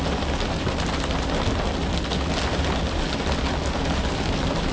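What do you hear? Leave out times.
Steady, loud rumble and rushing noise aboard a pole-and-line tuna fishing boat: the boat's engine running under a wash of water noise.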